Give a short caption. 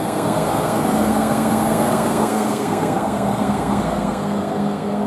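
A Scania fire engine drives past close by.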